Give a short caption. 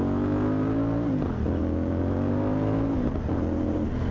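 CFMOTO 450NK's parallel-twin engine with a 270° crank, running loud through dual SC Project mufflers. It is revved up and eased off again and again.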